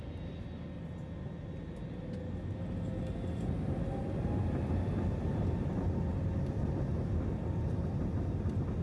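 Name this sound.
jet engine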